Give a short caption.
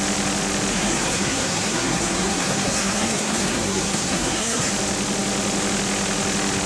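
Steady drone of the aircraft filming from the air: its engine holds several constant pitches over an even rushing hiss.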